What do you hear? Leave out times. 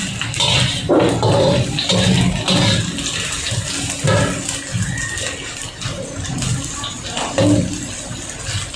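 Sliced garlic, shallots, ginger and onion sizzling in hot oil in a wok, being sautéed until golden.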